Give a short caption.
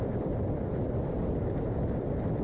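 Motorcycle at highway speed: a steady low rush of wind on the microphone over the engine and tyre noise.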